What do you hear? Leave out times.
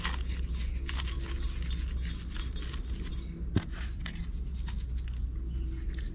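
Scattered rustling, crinkling and light knocks from spice packets, a plastic jar and a steel plate being handled while raw chicken is seasoned, over a steady low hum.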